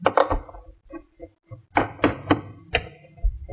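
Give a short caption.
Irregular light clicks and taps of fingers working loose the adhesive-backed rubber foot strip on a laptop's bottom case.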